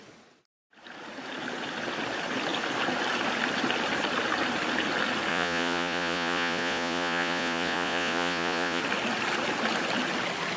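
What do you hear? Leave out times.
Rocky stream flowing with a steady rushing of water over stones.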